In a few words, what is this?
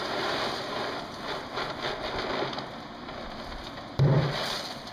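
coal pouring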